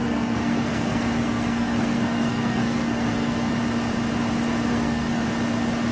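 Steady low mechanical hum over even hiss, with one sharp click near the end.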